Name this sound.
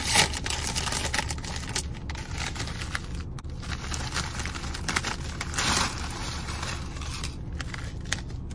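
chips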